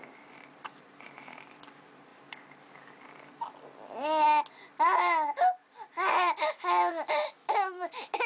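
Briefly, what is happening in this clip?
Baby babbling.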